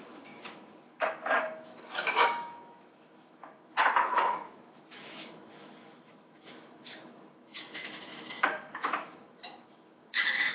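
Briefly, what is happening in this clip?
Dishes and utensils clinking and knocking on a kitchen countertop as they are handled, in about a dozen irregular clatters, some ringing briefly.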